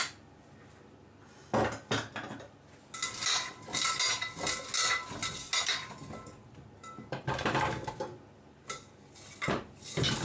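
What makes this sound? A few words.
cookware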